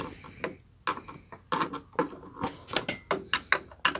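An irregular run of light clicks and knocks as small hard objects, a screwdriver and loose AA batteries, are handled and shifted on a desk.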